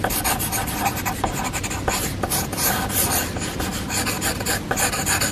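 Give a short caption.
Pencil sketching on paper: quick scratching and shading strokes with a few sharper taps of the lead.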